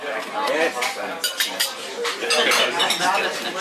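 Restaurant dining-room sounds: cutlery and dishes clinking again and again, with other diners' voices chattering underneath.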